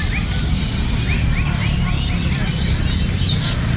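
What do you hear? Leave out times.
Many caged songbirds chirping, trilling and whistling at once, their songs overlapping.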